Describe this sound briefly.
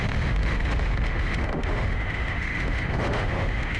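Motorcycle riding at a steady cruise: wind rushing over the camera's microphone over the low running of a BMW G 650 GS Sertao's single-cylinder engine, with a steady level throughout.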